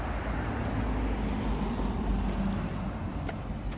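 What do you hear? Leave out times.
City street traffic: a steady low rumble of road vehicles.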